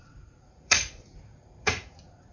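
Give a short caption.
Short-handled hoe chopping into soil and weeds.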